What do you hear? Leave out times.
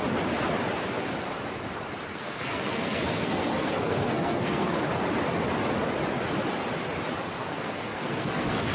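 Sea waves washing and breaking over a flat rock ledge.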